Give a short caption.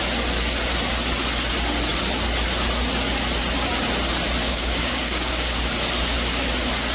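Water pouring steadily from an artificial rock waterfall into a fish tank: an even, unbroken rush of falling and splashing water, with a low rumble underneath.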